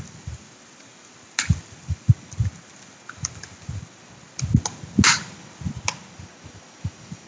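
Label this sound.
keyboard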